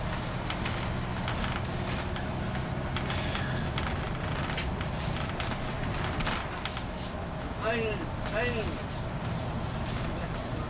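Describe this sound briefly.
Inside a moving bus: the engine's steady low drone and road noise, with frequent light rattles and clicks from the bodywork and fittings.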